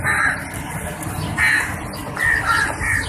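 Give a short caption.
Crows cawing repeatedly: a run of short, separate caws, about a dozen in all, over a steady low background rumble.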